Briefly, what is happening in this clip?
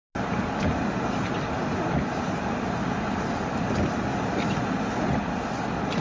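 Blizzard wind blowing over the microphone.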